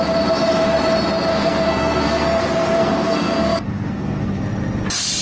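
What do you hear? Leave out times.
Passenger train arriving at a station.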